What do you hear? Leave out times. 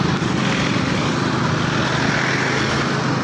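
Steady engine and wind noise from riding a motorbike or scooter along a rain-wet road.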